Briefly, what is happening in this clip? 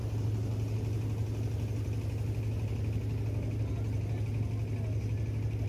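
A motorboat's engine running at a steady speed, a constant low drone that does not change.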